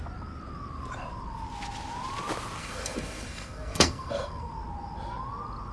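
Siren wailing, its pitch sliding slowly down and back up, twice over. A sharp click sounds about four seconds in.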